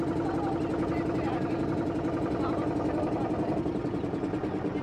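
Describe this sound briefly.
A motorboat's engine running steadily at constant speed, a continuous drone with a fine, even beat.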